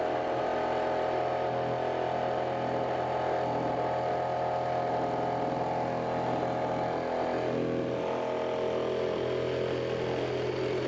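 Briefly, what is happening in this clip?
Electric jigsaw running steadily as it cuts away excess wood.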